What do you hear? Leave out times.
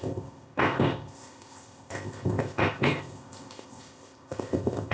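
A deck of tarot cards being shuffled by hand, with a series of sharp knocks and clatters as the deck strikes the table.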